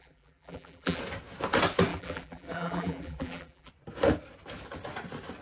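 Cardboard boxes and their contents being handled: rustling and scraping with a few sharp knocks, the loudest about one and a half seconds in and another about three and a half seconds in.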